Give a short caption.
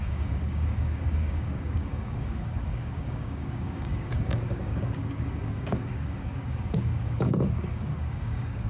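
Fillet knife working through a bonita on a plastic cutting board: faint scraping and clicks of the blade and fish, with a few sharp knocks on the board.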